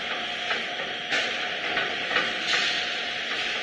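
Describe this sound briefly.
Steady hum and hiss of a box-making machine.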